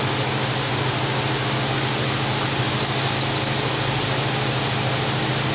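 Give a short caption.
Steady machine hum, like a fan running, with a few faint clicks of small metal parts being handled as a bracket is taken apart by hand.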